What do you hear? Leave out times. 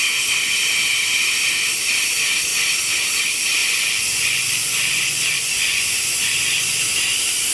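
Plasma cutting torch of an NBC-288 multifunction welder-cutter cutting through sheet steel: a loud, steady high-pitched hiss that cuts in abruptly and holds without a break.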